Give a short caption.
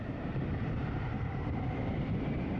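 F-16 fighter jet engines whining at taxi power as the jets roll past: a steady high whine over a low rumble.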